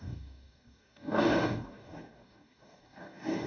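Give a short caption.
Handling noise from a plastic soda bottle and a drinking glass being moved about: a few scattered rubs and knocks.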